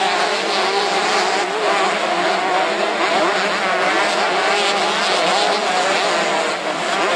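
Several motocross bikes running at once, their engines revving up and down with overlapping, wavering pitches.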